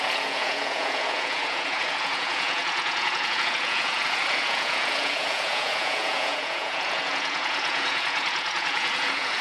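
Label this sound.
motorcycle engine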